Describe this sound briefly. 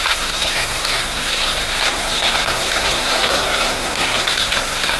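Spotted hyenas lapping water at the water's edge.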